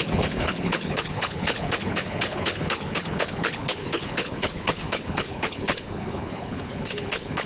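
Metal tongs whisking eggs in a steel bowl, clicking against the bowl about five times a second, with a short pause about five and a half seconds in, over a steady low rumble.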